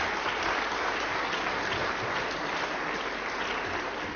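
Audience applauding, a dense patter of many hands clapping that begins to fade near the end.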